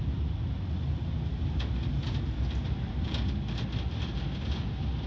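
Automatic car wash heard from inside the car: a loud, steady low rumble of the wash equipment, with scattered light taps and brushing from about one and a half seconds in as the hanging cloth strips drag across the windshield.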